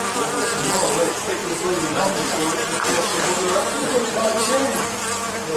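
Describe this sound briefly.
Honey bees buzzing at the entrance of their nest in a wooden box: many overlapping wingbeat buzzes that waver up and down in pitch.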